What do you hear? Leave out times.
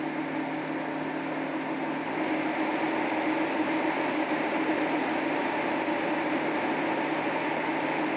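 Traction motors of a JR Kyushu 103 series 1500-subseries resistor-controlled electric train, heard from on board the motor car, as the train accelerates: the motor whine slowly rises in pitch and grows louder, over a steady low hum.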